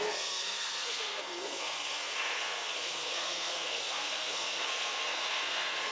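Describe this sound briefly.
Steady hissing rush of the vacuum pump drawing down a glass rotary evaporator during a vacuum test, with no rhythm or change in loudness.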